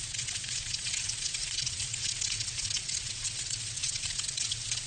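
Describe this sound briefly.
Wood fire crackling in a fireplace: dense, irregular small pops and snaps over a steady low rumble.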